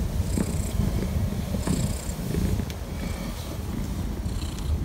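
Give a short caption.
Heavily pregnant British Shorthair cat purring steadily, a low pulsing rumble, with soft brushing of fur now and then as her belly is rubbed.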